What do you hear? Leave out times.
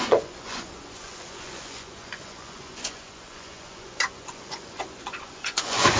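Wooden cabin drawer scraping along its wooden runners as it is pulled out, stopping with a knock.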